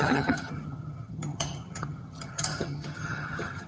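A few faint, sharp clicks, spaced irregularly, as a plastic tag fastener on a new boxing glove is bitten and tugged off with the teeth, after a brief voice sound at the start.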